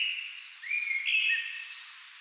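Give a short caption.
Common blackbird singing.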